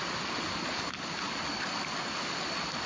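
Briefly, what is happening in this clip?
Stream water flowing steadily, with a thin steady high tone running above it and a couple of sharp clicks.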